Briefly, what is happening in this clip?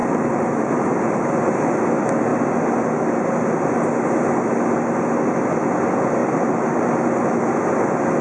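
Airbus A320 cabin noise heard from a window seat over the wing: a steady roar of jet engines and airflow with two steady hums, one low and one higher.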